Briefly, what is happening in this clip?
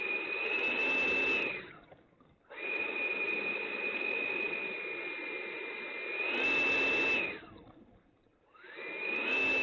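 Electric ducted fan of a Freewing 90 mm F-15 RC jet spooling up and back down in three bursts of a high whine.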